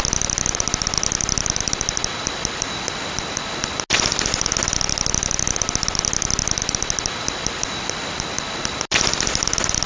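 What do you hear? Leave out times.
Brown long-eared bat calls: a dense run of rapid clicking.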